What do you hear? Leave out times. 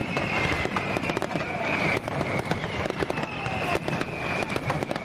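Large aerial fireworks display: shells bursting in dense, continuous crackling bangs.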